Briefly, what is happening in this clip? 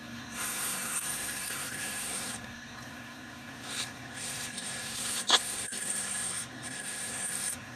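Grizzly wood lathe motor switching on and running with a steady hum.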